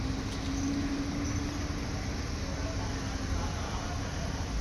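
Steady low rumble of an engine running, with a constant hum.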